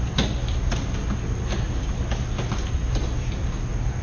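Irregular light clicks and taps from nunchaku being swung through twirls and back-and-forth passes, over a steady low hum of fans.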